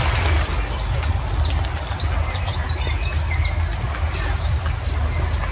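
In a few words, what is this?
bird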